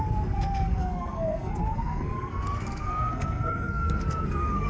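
Police car siren wailing in a slow sweep, falling, then rising for a couple of seconds and falling again. It is heard from inside a moving car over heavy engine and road rumble.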